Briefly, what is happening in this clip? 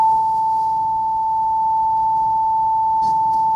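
Steady 885 Hz pure tone from a function-generator-driven loudspeaker sounding into a perspex resonance tube.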